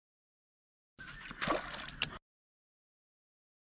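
A cast spinnerbait landing in the river: about a second of watery splash, with one sharp click near its end.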